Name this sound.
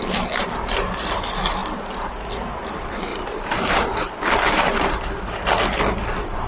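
aluminium foil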